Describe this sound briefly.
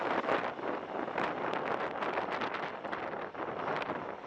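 Jet engines of an Airbus A319 running at taxi power as the airliner rolls past, mixed with wind buffeting the microphone.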